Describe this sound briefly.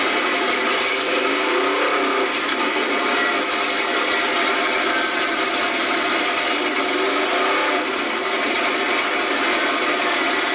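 4x4 mud truck's engine running hard, heard from inside the caged cab. It is steady and loud, with small rises and falls in pitch.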